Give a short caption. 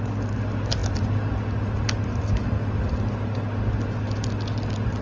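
Plastic wrapping on a DVD case crinkling and tearing as it is unwrapped.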